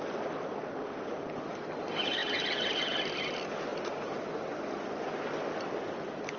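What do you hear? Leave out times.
Spinning-reel drag buzzing as a hooked fish pulls line off against a hard-bent float rod, in two spells.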